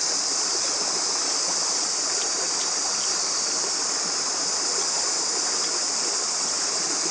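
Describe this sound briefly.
Steady high-pitched drone of insects over the rushing of a forest stream, with a few faint ticks scattered through it.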